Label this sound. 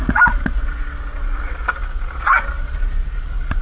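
dog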